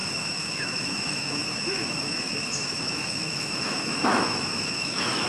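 Steady high-pitched chorus of insects, several held tones sounding together. About four seconds in, a hissing rush briefly joins, and it comes back louder near the end.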